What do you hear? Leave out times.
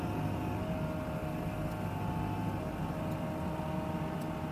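Hydraulic excavator's diesel engine running under working load, with a steady hydraulic whine.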